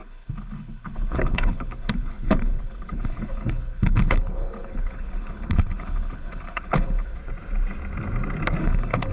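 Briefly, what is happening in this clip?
Trek X-Caliber mountain bike being ridden on pavement, picked up by a camera mounted on its frame: a steady rumble of tyres and drivetrain with frequent sharp clicks and knocks from the frame and chain.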